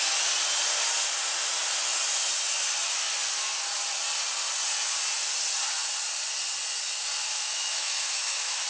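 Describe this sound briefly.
Corded circular saw cutting a sink opening in a fiberboard countertop, in two long cuts.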